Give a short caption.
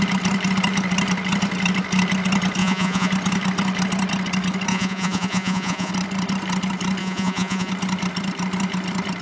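Moki 150cc five-cylinder radial engine of a large RC model plane idling steadily, its propeller turning.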